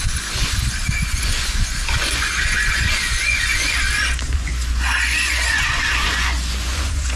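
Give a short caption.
Spinning reel being wound while a hooked fish is played in on a feeder rod.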